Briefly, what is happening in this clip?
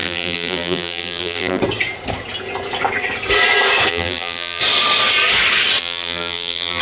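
Kitchen faucet running into the sink while dishes are washed by hand, with scattered knocks and clatter from the dishes.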